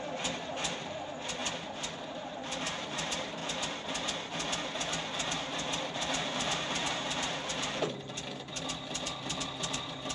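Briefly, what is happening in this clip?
Rolls-Royce B6 4.2-litre straight-six engine of a Daimler Ferret running.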